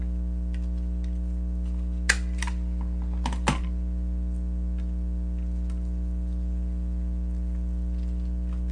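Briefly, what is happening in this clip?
A handheld stapler snapping shut as it drives staples through ribbon and foam.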